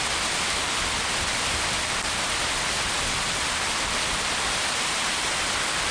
Szczawnica, Polska - Summer Storm in Mountains
Summer storm in the Beskidy mountains. Recorded with Zoom H2n